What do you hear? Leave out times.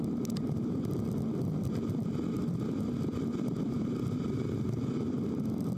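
Steady rumble of wind and road noise on a camera mounted on a moving hybrid bicycle.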